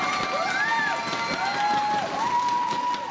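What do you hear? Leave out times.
Theatre audience cheering, with whoops and whistles rising out of the crowd noise.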